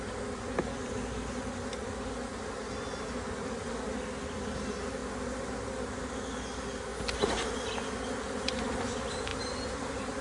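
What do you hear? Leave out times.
A mass of honeybees buzzing steadily around their comb as it is handled and moved into a hive box: a disturbed colony.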